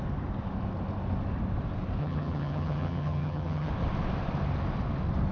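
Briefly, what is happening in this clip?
Small boat's outboard motor running steadily while the boat is underway, with the rush of water and air around the hull.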